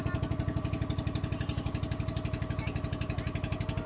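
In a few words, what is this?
boat engine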